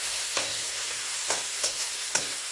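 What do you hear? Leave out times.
Vegetables sizzling in a hot wok while being stir-fried, a steady hiss with the spoon clicking and scraping against the metal.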